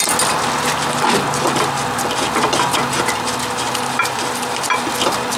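A handful of light, scattered metal clicks and taps as caliper bracket bolts and brake hardware are handled by gloved hands, over a faint steady hiss.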